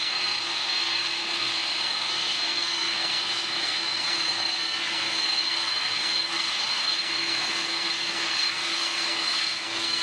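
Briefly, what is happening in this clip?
Boeing 747 turbofan jet engines running at low taxi power close by. A steady jet noise carries an even high-pitched whine and a lower steady hum.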